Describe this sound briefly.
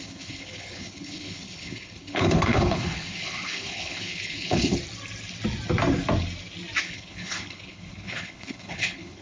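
Hot fat and browned bits sizzling in a frying pan on a gas stove.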